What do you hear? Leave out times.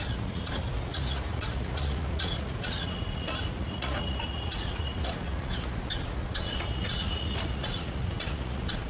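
Steel bhaji masher repeatedly knocking and scraping against a large iron tawa as the pav bhaji is mashed, giving irregular metallic clicks and knocks. A steady low rumble runs underneath.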